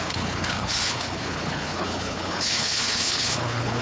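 Aerosol spray-paint can spraying in short hissing bursts: a brief one about a second in, then a longer one lasting about a second past the middle, as paint is dusted over a leaf stencil onto the gun.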